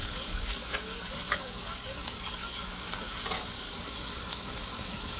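Shredded chicken with garlic and onion sizzling softly in a frying pan as a metal spoon stirs it, with a few light clicks of the spoon against the pan.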